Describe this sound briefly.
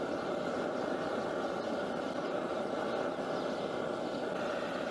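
Gas forge burner running with a steady rushing noise while a steel knife blade heats in the chamber for hardening.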